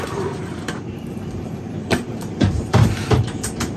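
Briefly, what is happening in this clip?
Clicks and knocks of an air fryer being loaded and shut.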